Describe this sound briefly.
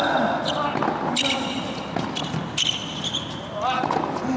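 Tennis rally on a hard court: the ball is struck and bounces again and again, making a long run of sharp pops, with shoes squeaking on the court.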